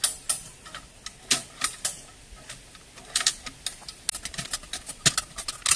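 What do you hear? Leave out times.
Hand-operated lever winch (Tifor 4-tonne come-along) being pumped under heavy load to pull out a tree stump: irregular runs of sharp ratchet clicks.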